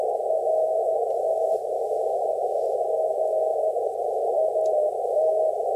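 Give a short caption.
Shortwave receiver audio of a weak CW (Morse) beacon: the keyed tone of dots and dashes sits just above a band of static squeezed through a narrow 450 Hz filter.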